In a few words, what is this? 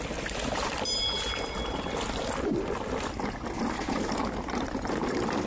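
stream water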